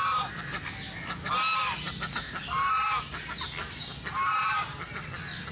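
Flamingos honking: four loud, goose-like calls, about one every second and a half.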